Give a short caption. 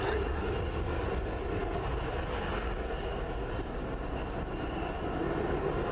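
F-16 fighter jets' Pratt & Whitney F100 turbofan engines running at high power on the runway.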